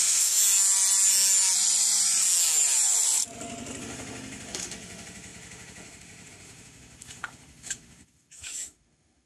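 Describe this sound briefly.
Handheld angle grinder with a cut-off disc cutting into the steel of an old knife blade: a loud, high grinding with a wavering ring from the blade.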